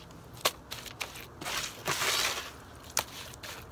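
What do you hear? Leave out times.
Wet sand-and-Portland-cement mix scooped by gloved hands from a wheelbarrow and packed into a wooden frame: gritty scraping and crunching.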